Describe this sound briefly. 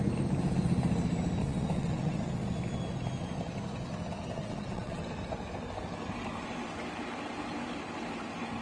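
Siemens Siwamat XS 1060 front-loading washing machine in a spin between rinses: a steady motor hum and whine.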